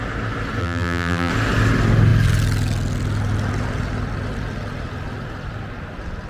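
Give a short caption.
Motor vehicles passing on the road one at a time over a steady traffic rumble.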